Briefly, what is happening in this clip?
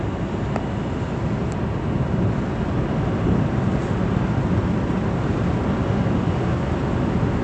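Steady low rumble of a ship's engines with wind noise on the microphone, heard from the deck of a vessel at sea.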